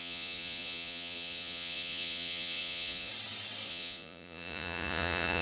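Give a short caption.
Okuma MA-550VB vertical machining centre running with its flood coolant and through-spindle coolant spraying: a steady rushing spray over a low hum, with a steady high whine.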